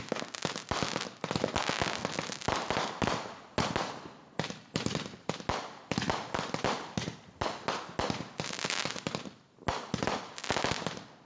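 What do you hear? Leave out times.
Consumer fireworks going off in rapid succession.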